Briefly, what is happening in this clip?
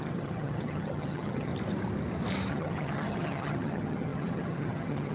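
Small waves lapping against the harbour's stone quay, over a steady low hum.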